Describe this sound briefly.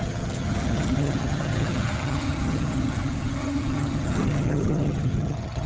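Wind rushing over the microphone and tyre noise from riding down a paved road at speed.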